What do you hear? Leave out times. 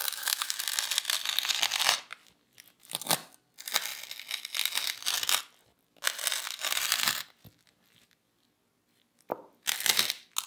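A knife cutting down through a crispy fried grated-potato pancake, the shredded potato crust crunching with each stroke. There are about five separate cuts; the first is the longest.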